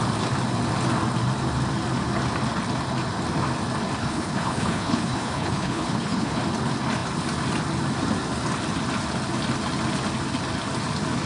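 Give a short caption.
Vegetable broth in a wok simmering with a steady bubbling hiss, just thickened with tapioca starch, while a spatula stirs the vegetables now and then.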